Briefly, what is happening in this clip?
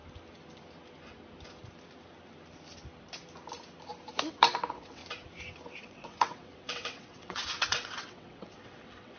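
Adhesive tape and its paper backing being handled and peeled.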